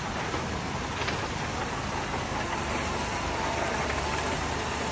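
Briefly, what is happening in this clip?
Heavy diesel earthmoving machinery running steadily under load, a low engine drone with scattered sharp clanks and knocks.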